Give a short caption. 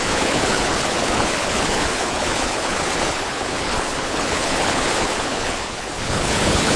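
Waterfall pouring steadily, a loud continuous rush of falling water, running high after a big storm.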